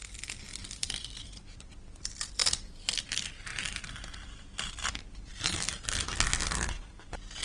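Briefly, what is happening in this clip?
Masking tape being peeled off watercolour paper.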